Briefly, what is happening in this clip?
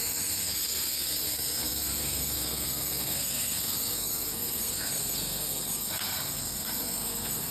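TDC duct-flange roll-forming machine starting up and running steadily, sheet-steel strip passing through its forming rollers.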